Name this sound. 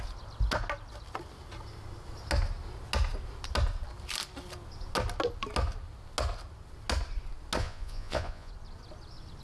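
wood striking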